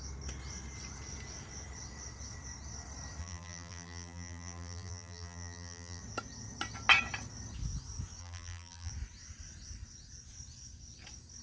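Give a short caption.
Insects trilling steadily in a high, rapidly pulsed tone, with a few sharp knocks and clicks of handling.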